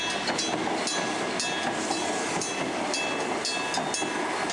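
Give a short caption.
Japanese railway level-crossing alarm ringing with a fast, even beat, stumbling out of rhythm briefly a couple of times, but it keeps on ringing.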